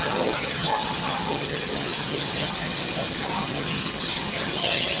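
Indoor pool hall ambience: a steady high-pitched whine, like an insect's drone, over faint, indistinct voices.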